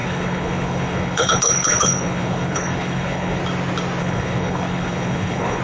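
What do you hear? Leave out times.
Chopsticks and spoons clinking lightly against ceramic bowls during a meal.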